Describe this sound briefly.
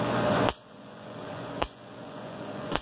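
Dyna Charge 909 solid-state electric fence charger pulsing, each high-voltage pulse arcing from its fence terminal to a screwdriver tip as a sharp spark snap.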